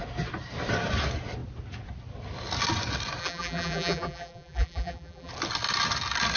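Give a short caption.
A 1 1/2-inch hand auger with freshly sharpened cutters boring into a wooden block, turned stroke by stroke.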